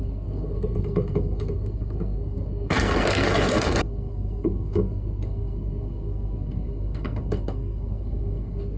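A plastic bag of frozen berries crinkles for about a second, then a few light clicks follow as frozen raspberries are dropped onto a thick smoothie in a glass bowl.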